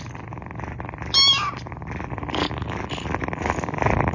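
A kitten meowing: a high-pitched meow ending just after the start and a second short meow about a second in. It is followed by a close, rough purr-like rumble as the cat is right at the microphone.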